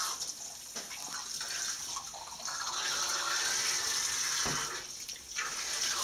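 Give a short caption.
Handheld shower sprayer running in a bathtub, warm water spraying over a wet cat to rinse out the first cleaning shampoo.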